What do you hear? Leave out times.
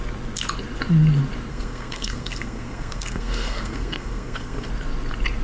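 A person biting into and chewing a fast-food sandwich, close-miked, with scattered sharp wet mouth clicks and soft low thuds.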